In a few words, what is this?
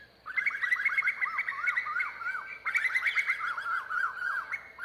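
bird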